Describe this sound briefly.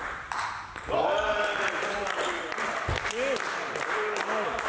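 Table tennis ball clicking off bats and the table in rallies, short sharp ticks in irregular runs, echoing in a sports hall.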